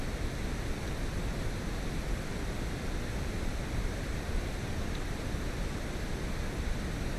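Steady low rumbling noise with no distinct knocks or tones.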